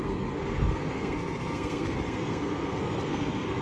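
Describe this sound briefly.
Two coupled locomotives approaching slowly along the track: a steady hum and rumble that grows gradually louder as they come nearer.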